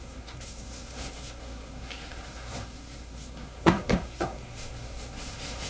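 Light taps while baby powder is shaken from a plastic bottle, then three quick knocks about four seconds in as the bottle is handled and set aside. After that, a hand rubs over a plastic-backed diaper with a soft, even crinkly swish.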